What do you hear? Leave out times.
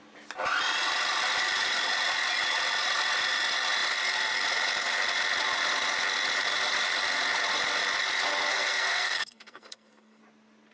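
An end mill cutting an aluminium block on a small milling machine: a loud, steady, high machining whine.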